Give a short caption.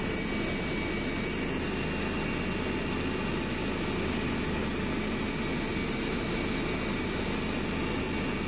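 Steady engine drone and rushing air inside a passenger airliner's cabin in flight, with a few faint, steady whining tones over it.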